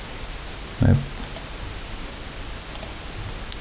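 A few faint, scattered computer mouse clicks in a near-silent room.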